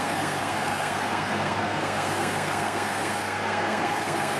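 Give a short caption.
Henry tub vacuum cleaner running steadily, its motor drawing air through the hose at the inlet.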